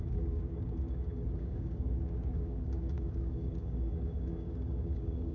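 Steady drone of a turboprop airliner heard from inside the cabin: a loud low rumble with an even hum from the engines and propellers, holding level throughout.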